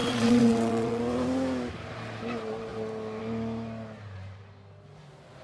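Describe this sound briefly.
Rally cars at full speed on a special stage, engines revving hard, the pitch climbing and dropping again and again through gear changes and braking as the cars go by one after another.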